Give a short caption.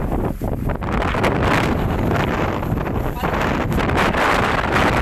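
Dirt-bike engines revving as riders climb a steep hill, mixed with wind buffeting the microphone.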